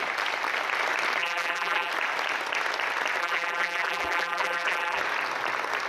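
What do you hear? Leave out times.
Audience applauding: steady, dense clapping that starts all at once and keeps up without letting off.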